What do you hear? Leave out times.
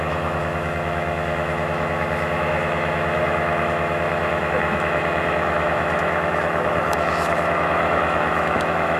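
Paramotor engine running steadily at a constant pitch: an even engine drone.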